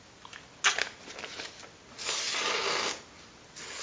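A freshly sharpened German steel knife blade slicing through thin magazine paper to test its edge: a short sharp slice about a second in, a longer hissing cut from about two to three seconds, and another starting near the end. The edge cuts the paper cleanly, a sign of a keen edge.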